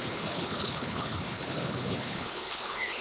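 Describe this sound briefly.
Water trickling and splashing steadily over a small cascade of rounded stones into a pool.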